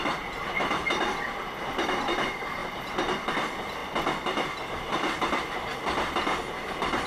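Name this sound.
freight train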